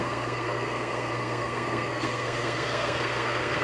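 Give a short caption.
1990 Pacific Tri-Arco 35-ton hydra-mechanical press brake running with a steady machine hum.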